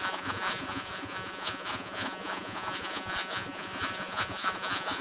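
Bubble-wrap plastic packaging crinkling and crackling in irregular small bursts as it is handled and cut open with scissors.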